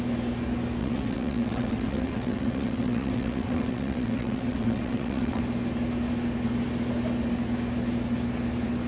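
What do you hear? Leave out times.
A steady low hum of constant pitch from a small electric motor running.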